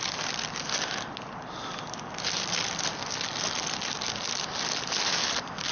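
Plastic bag of cotton wool crinkling as it is handled and a wad is pulled out of it: an irregular run of crackles.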